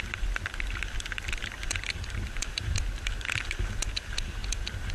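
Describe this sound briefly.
Running footsteps on a dirt trail, a quick run of short knocks and scuffs, over a steady low rumble of wind and handling noise on a handheld action camera's microphone.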